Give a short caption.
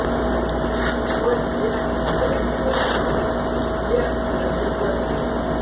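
Steady electrical hum of a quiet room, with a few faint soft scuffs from a cat moving about a carpeted cat condo.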